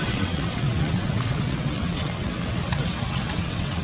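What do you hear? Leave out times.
Outdoor ambience: a steady low rumble.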